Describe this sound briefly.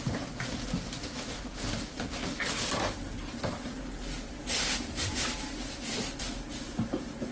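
Kitchen clatter of cooking pots, lids and utensils being handled: scattered knocks and clinks.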